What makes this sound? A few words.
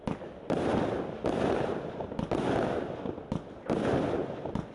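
firework cake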